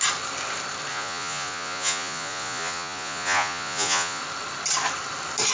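Food sizzling in a cooking pot while being stirred. A utensil scrapes and knocks against the pot about six times at irregular intervals.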